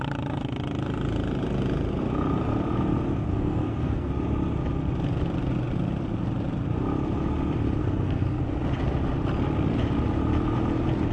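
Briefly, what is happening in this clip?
Yamaha sport quad's engine, heard from the rider's seat.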